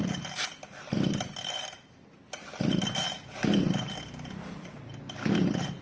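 Mitsubishi TL261 26cc two-stroke backpack brush cutter being pull-started: several separate tugs on the recoil starter crank the engine, and it does not settle into steady running.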